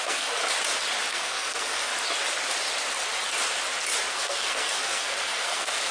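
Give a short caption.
Steady rain falling on a glass window pane: an even hiss, with frequent sharp taps of single drops striking at irregular moments.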